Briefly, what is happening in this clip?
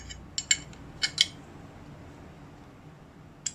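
Sharp metallic clicks and clinks from the metal frame parts of a Wingun 708 CO2 revolver as they are handled and fitted together.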